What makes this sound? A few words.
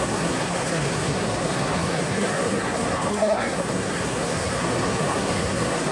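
asphalt paver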